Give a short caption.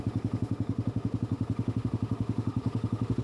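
Yamaha R15's single-cylinder four-stroke engine breathing through an Akrapovic carbon-fibre exhaust: after a brief click it starts up and idles steadily.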